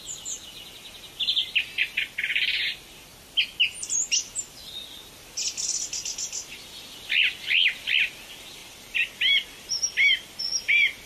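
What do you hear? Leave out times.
Several birds calling in short, repeated high-pitched chirping phrases, with pauses between them.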